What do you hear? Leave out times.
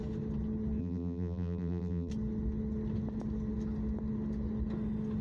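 Steady cabin noise inside a Boeing 737 MAX 8 moving on the ground after landing: a constant hum at two steady pitches over a low rumble.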